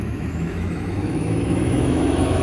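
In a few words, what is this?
motor vehicle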